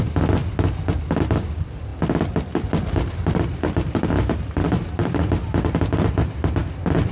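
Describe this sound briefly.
Aerial fireworks shells launching and bursting in quick succession, a dense string of sharp bangs and crackles.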